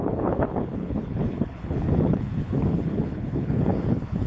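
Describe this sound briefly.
Heavy trucks hauling a house on a trailer.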